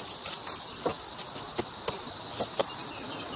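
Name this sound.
cordless drill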